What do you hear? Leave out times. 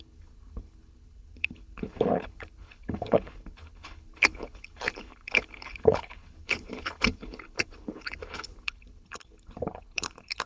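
Close-miked eating sounds: biting into and chewing syrup-soaked yakgwa honey cookies, with a dense run of sticky, crunchy mouth clicks.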